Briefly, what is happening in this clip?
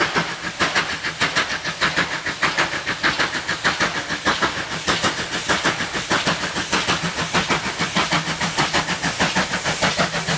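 LNWR 'Super D' 0-8-0 steam locomotive No. 49395 approaching and drawing a coach train past, its exhaust chuffing in a fast, even rhythm that grows louder as it nears.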